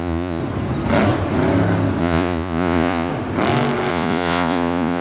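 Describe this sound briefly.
Monster truck's supercharged V8 engine revving up and down repeatedly as the truck pulls a wheelie and manoeuvres on the arena dirt.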